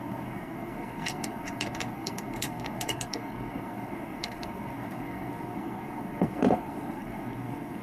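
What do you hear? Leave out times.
Irregular light clicks from wire leads and metal clips being handled at a capacitor's terminals.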